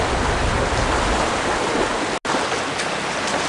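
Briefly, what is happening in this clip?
Shallow river running fast over rocks, a steady rush of water.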